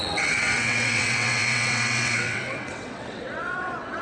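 Gym scoreboard buzzer sounding one steady, loud tone for about two seconds as the match clock runs out, marking the end of the period. Just before it there is a brief high tone, and voices pick up again near the end.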